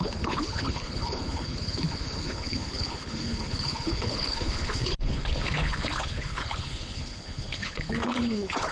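Water splashing and sloshing in a shallow pond as a fish caught on a bottle-float line thrashes at the surface and is pulled to the bank. The splashes come as several short strokes, most of them in the second half.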